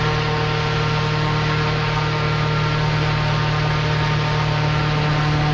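Airboat's engine and air propeller running at speed, a loud steady drone whose pitch rises slightly near the end.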